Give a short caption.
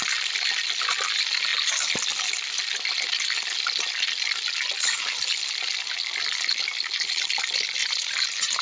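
Pieces of eel deep-frying in hot oil in a wok: a steady sizzle dotted with many small crackles and pops as the oil spatters.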